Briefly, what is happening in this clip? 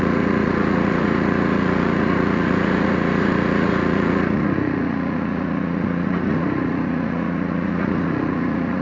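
Gas-engine pressure washer running steadily, with the hiss of its water spray.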